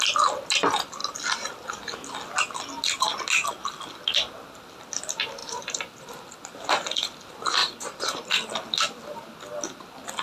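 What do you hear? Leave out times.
A person chewing with the mouth close to the microphone, eating a chicken and rice meal by hand.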